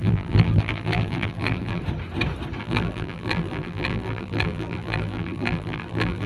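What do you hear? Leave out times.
Boat engine idling steadily, with a rapid, even knocking beat.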